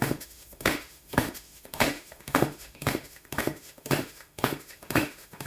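A deck of handwritten index cards being shuffled by hand, the cards slapping and sliding in short papery strokes about twice a second.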